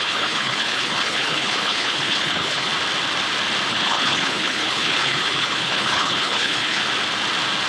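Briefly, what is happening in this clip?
Steady, even hiss with no bounces, sneaker squeaks or voices standing out from it.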